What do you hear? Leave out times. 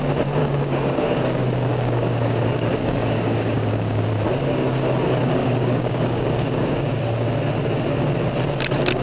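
Honda K20 inline-four engine heard from inside the stripped Civic EG, running at steady, moderate revs under light throttle over steady road and wind noise.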